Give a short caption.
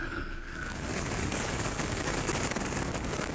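Helicopter in flight, heard from a camera aboard.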